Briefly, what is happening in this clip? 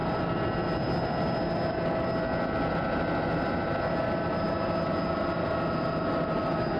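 Helicopter engine and rotor noise heard from inside the cabin in flight.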